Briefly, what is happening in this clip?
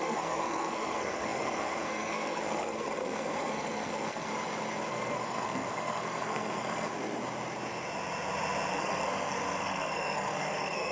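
Diesel locomotive running close by as it hauls a train of carriages, a steady engine drone.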